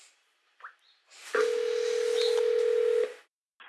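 Telephone ringback tone on an outgoing call: one steady ring of about two seconds while the call waits to be answered, after a faint click.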